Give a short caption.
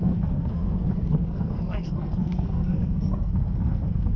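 Steady wind buffeting the microphone of a camera on a parasail in flight: a constant low rumbling rush of airflow with no break.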